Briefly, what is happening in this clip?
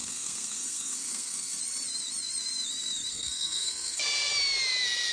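Old corded Craftsman electric drill boring a hole down into a wooden log: a steady motor whine with the bit cutting through the wood.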